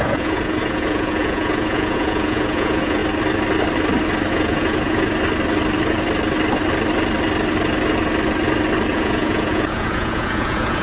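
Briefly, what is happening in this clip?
A truck's diesel engine idling steadily.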